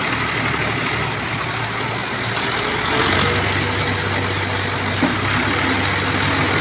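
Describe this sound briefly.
Fiat 480 tractor's diesel engine running hard under load as the tractor, sunk in deep mud, strains to drive out.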